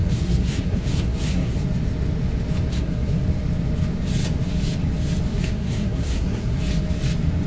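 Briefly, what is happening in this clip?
Paper napkin rubbing over a glued, laser-cut wooden box, wiping off the glue squeeze-out in short scratchy strokes.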